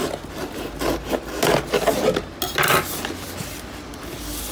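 A kitchen knife cutting through the seal sticker on a cardboard box, in short scraping strokes, the two loudest under one and a half seconds in and about two and a half seconds in, followed by softer cardboard rustling as the box flaps are opened.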